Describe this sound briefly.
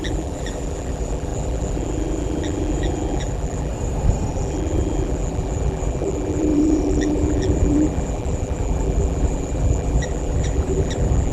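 Insects keep up a steady, high, pulsing trill.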